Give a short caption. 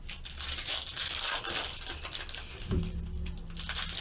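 Shiny foil wrapper of a Topps Tribute baseball card pack crinkling and tearing as it is worked open by hand, with two sharp knocks along the way.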